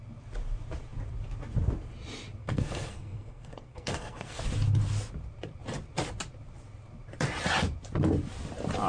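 A cardboard shipping case being handled and turned on a table: rubbing and scraping of cardboard with scattered knocks and clicks, loudest near the end.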